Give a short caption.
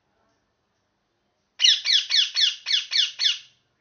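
Male Indian ringneck parakeet calling: quieter warbling chatter.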